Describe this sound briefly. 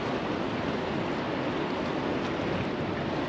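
Steady rush of fast-flowing river water below a dam, mixed with wind.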